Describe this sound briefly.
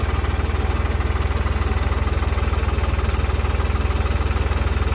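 New Holland 5620 diesel tractor engine idling steadily, left running while warm after hard work.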